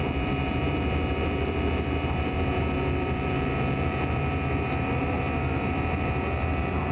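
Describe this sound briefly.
Steady cabin noise inside an Airbus A320 climbing after takeoff: the even rush of the jet engines and airflow, with several steady tones running through it.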